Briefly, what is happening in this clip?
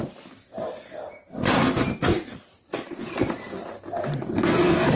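Cardboard box being cut and torn open.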